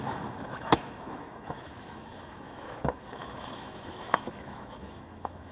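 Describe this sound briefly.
Sharp cracks of a hockey puck being struck and hitting on the ice rink.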